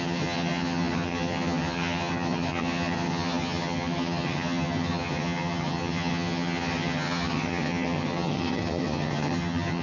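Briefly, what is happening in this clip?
Intermodal freight train's cars, double-stack container cars and trailer flatcars, rolling past: a steady, loud rumble of steel wheels on the rails.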